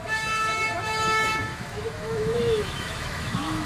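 A steady, horn-like honk lasting about a second and a half, with voices behind it.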